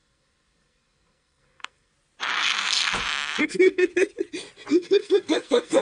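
A single click, then about a second of loud rustling as cloth in a laundry basket is rummaged, followed by a fast run of short pitched vocal sounds, about six a second.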